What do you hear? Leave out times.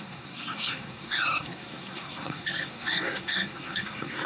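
Cockatiels mating, giving short, squeaky chirps in quick runs.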